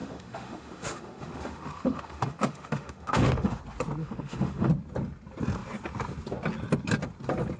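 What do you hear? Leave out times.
Scattered knocks, clicks and door thumps as people get into a car.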